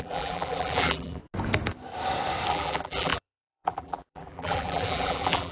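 Kitchen knife cutting through an orange, peel and flesh: a rasping, scraping cut heard three times, each lasting about two seconds and ending in a short click.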